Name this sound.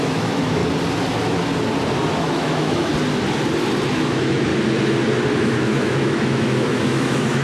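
race cars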